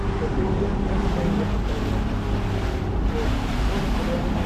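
A fishing boat's engine running steadily under way, with water rushing past the hull and wind buffeting the microphone.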